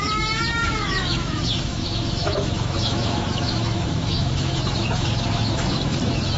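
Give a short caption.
Puppies suckling at their mother's teats, with soft clicking and smacking sounds throughout.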